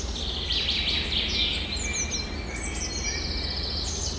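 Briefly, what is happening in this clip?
A chorus of many songbirds singing at once, overlapping chirps and rapid trills without a break, over a faint low hum.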